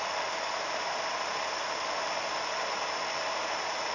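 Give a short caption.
Film projector running.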